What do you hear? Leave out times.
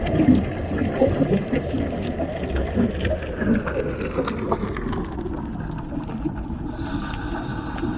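Boat motor heard underwater.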